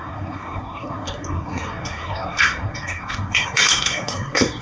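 Chopsticks clicking and scraping against a ceramic dish. The first half holds only faint eating sounds, then about six sharp clicks come over the last two and a half seconds.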